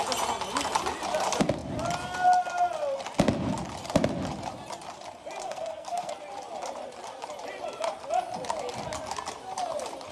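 People calling out and talking, with one long held shout about two seconds in, over horses walking on a paved street: three loud sharp knocks in the first half and lighter hoof ticks after.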